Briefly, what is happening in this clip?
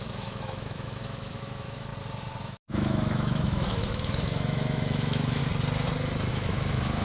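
Engine of a walk-behind Hanseo BH-710A bean harvester running steadily under load as it cuts dry soybean stalks.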